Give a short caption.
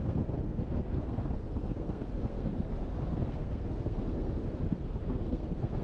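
Steady wind rumbling on the microphone over the wash of the open sea.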